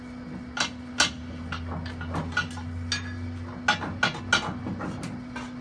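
A series of sharp metal clanks and knocks as a bent length of square steel hollow section is worked free of a hydraulic tube bender's former and clamping die, over a steady hum.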